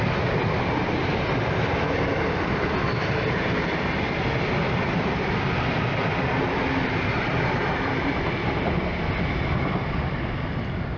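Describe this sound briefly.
Double-headed R class steam train passing at speed.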